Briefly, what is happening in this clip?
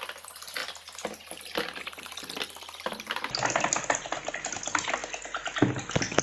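Water splashing and churning as a homemade battery-powered DC-motor toy boat drives its propeller around a tub.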